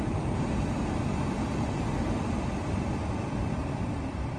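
Steady rushing hum of moving air from a blower fan, with no distinct pitch, heaviest in the low end.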